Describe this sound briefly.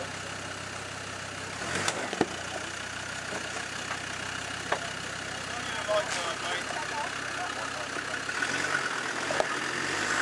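Land Rover Discovery 2 Td5's five-cylinder turbodiesel idling steadily.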